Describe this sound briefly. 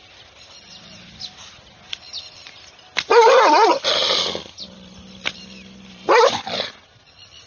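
Dog barking in short spaced-out bouts.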